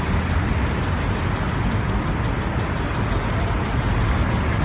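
Steady low rumble of motor-vehicle engines and street traffic.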